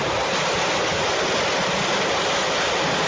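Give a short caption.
Rolls-Royce Derwent 8 centrifugal-flow turbojet running steadily at power, giving a loud, even rush of jet noise.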